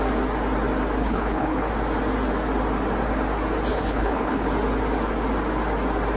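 Paint-fume extractor fan running steadily, a constant rushing hum, clearing solvent fumes. A few brief high hisses of the airbrush spraying are laid over it.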